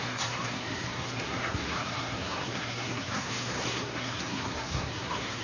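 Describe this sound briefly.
Chicken karaage deep-frying in a commercial fryer: the hot oil sizzles and crackles steadily over a low steady hum.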